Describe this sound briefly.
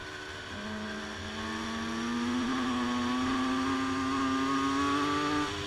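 Two-stroke dirt bike engine heard from on board, revving in short repeated bursts as the throttle is opened and closed.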